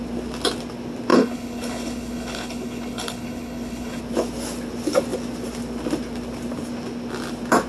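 Scattered clicks and knocks of tools and metal parts being handled while a bicycle rack is taken apart. The loudest knock comes about a second in and another near the end, with a steady low hum underneath.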